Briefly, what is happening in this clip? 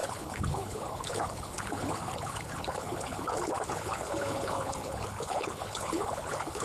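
Water trickling and splashing.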